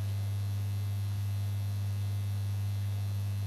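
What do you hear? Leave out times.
Steady low electrical mains hum, one unchanging low tone with a fainter overtone above it.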